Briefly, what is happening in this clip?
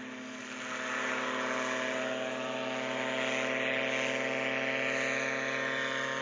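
Powered paraglider's engine and propeller running steadily at flying power, a droning buzz.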